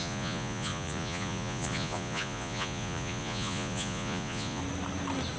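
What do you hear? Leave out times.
Soft clicks and smacks of hands tearing roasted chicken and chewing.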